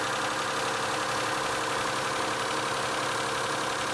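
Mitsubishi 6A13 2.5-litre 24-valve V6 idling cold with a steady fast ticking from the valvetrain: the clatter of worn hydraulic lash adjusters (lifters).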